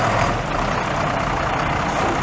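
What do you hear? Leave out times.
The DT466 inline-six turbo diesel of a 1993 International 4900 dump truck running at idle.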